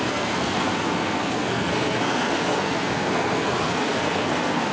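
Double-stack freight train's well cars rolling slowly past, a steady, even rush of wheels on rail.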